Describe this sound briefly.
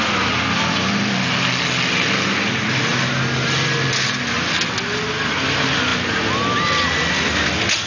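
Engines of several compact demolition-derby cars revving on a dirt track, their pitches rising and falling and overlapping as the cars accelerate, back off and push against each other.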